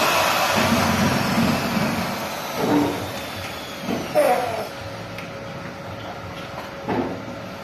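Cordless drill running against the steel gate frame while a rim night latch is fitted, its motor whine sagging slightly for about two and a half seconds before it trails off. A few short knocks and clicks follow as the lock is handled.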